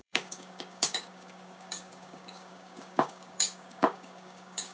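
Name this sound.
spoon and bowl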